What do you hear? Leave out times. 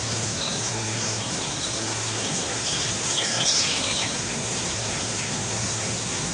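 Birds chirping faintly in two bouts of quick, high trills.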